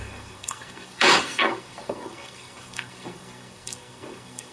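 A kitchen knife set down with a sharp clatter about a second in, then a few light taps and clicks against the glass pickle jar as a pickle is fished out.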